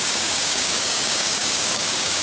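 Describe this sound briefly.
Heavy downpour and shallow floodwater running across a paved path, a steady, even hiss that never lets up.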